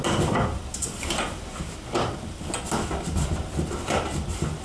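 Irregular clicks and knocks as a corrugated flexible copper water connector and its fitting nut are handled and fitted onto a compression fitting.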